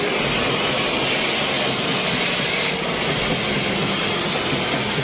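John Deere 5210 tractor's three-cylinder diesel engine running loud and steady under heavy throttle while the tractor rides a wheelie on its rear wheels.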